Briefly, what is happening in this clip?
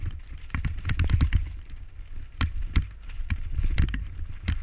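Mountain bike descending a rough forest trail at speed, heard from a helmet camera. Wind buffets the microphone in a steady low rumble, while the bike rattles and knocks over the bumps and roots.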